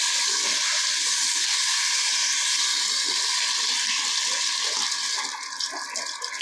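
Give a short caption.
Water from a salon shampoo-basin hand sprayer spraying steadily through wet hair and splashing into the basin.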